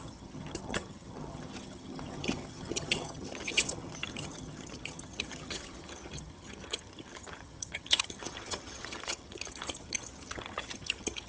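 Close-up chewing of a sushi roll coated in green fish roe, with irregular small crunchy clicks throughout.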